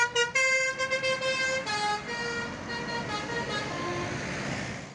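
Multi-tone 'telolet' air horn of a passing coach bus playing a short tune of several held notes that step up and down in pitch, then growing fainter over road traffic noise. The sound dips out sharply at the very end.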